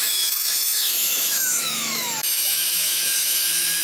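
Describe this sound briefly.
Makita trim router running at a steady high whine as it cuts across an epoxy-and-wood tabletop.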